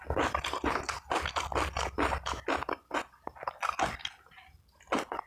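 A person chewing and crunching a mouthful of food with quick, irregular bites. The chewing is dense for about three seconds, then thins out, with a few last chews near the end.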